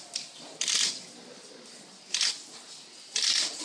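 A horse's hooves clattering and scraping on a hard church floor: four sharp, uneven knocks in about four seconds.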